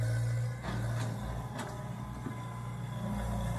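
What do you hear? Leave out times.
Hitachi tracked excavator's diesel engine running steadily under digging load, with a few sharp knocks as the bucket works into the rocky creek bank.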